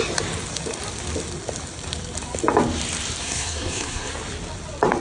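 Egg-wrapped sandwich sizzling faintly in a nonstick frying pan, with two sharp ringing metal clanks, one about midway and a louder one near the end, as the metal turner and the pan knock together.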